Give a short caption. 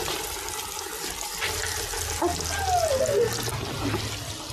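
Breaded chicken cutlets deep-frying in hot oil: a steady sizzle with scattered sharp crackles and pops.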